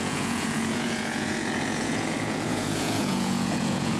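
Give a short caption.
Small racing go-kart engines running on a dirt oval, their pitch rising and falling as the karts speed up and slow through the turns.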